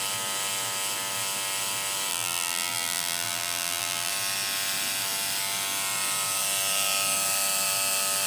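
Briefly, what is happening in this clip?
Tattoo machine buzzing steadily while the needle works ink into the skin of a wrist.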